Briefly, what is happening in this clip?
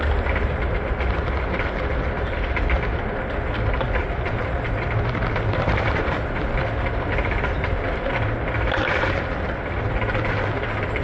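City street traffic.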